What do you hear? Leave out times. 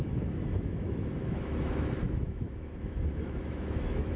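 Wind buffeting the microphone on a sailboat under way, over the rush of sea water along the hull.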